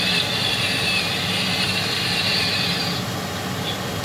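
Pork simmering in a wok as it is stirred, under a steady hum, with a higher hiss that stops about three seconds in.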